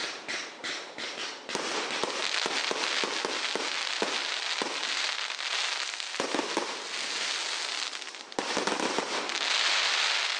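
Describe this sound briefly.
Primed Pyrotechnics Glittering Prize A & B, a 1.3G single-ignition firework barrage, firing: a continuous run of sharp shots and bursts over a dense crackle of glitter stars.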